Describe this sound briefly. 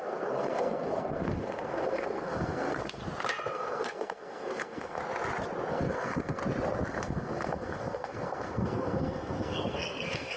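Skateboard wheels rolling on smooth concrete in a steady rumble, with sharp clacks and knocks of the board at irregular intervals.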